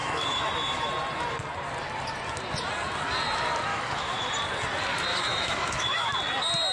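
Indoor volleyball hall during a rally: a haze of crowd chatter, the thud of the ball being played, and sneaker squeaks on the court that grow busier near the end. A short, shrill referee's whistle blast comes about six and a half seconds in.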